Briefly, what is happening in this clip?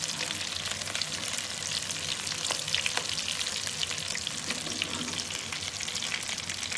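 Tabrizi meatballs frying in hot oil in a pan: a steady sizzling, crackling hiss.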